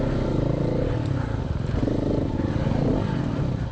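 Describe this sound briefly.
KTM 690 Enduro R's single-cylinder engine running under a varying throttle on a dirt trail, revs rising and falling.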